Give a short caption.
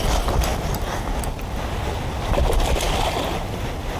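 Handling noise from a spinning rod and reel held close to the microphone.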